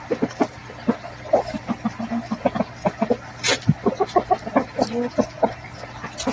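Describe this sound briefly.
Rooster clucking in quick runs of short, low notes while pecking at feed pellets on stone pavers, with sharp taps of its beak on the stone.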